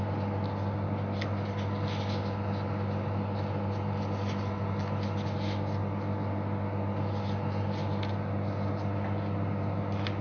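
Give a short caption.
Light rustling and small clicks of plastic-gloved hands arranging parsley and lettuce on bread slices.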